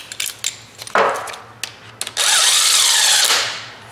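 Metal tools clinking and knocking as they are handled, with a sharp knock about a second in. About halfway through, a cordless impact gun runs on a bearing separator for about a second, then winds down.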